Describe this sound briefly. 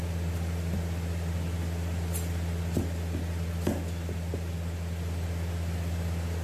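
Steady low mechanical hum of kitchen machinery. A few scattered knocks of a cleaver cutting a potato on a plastic cutting board sound over it.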